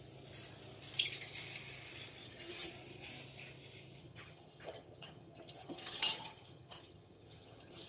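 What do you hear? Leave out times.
Scattered small clicks, taps and scrapes from hands working the refrigerator's copper capillary tube and filter drier.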